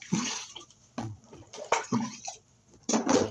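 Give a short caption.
Dishes being washed by hand in a basin of water: irregular splashing and sloshing, with sharp clinks of dishes now and then.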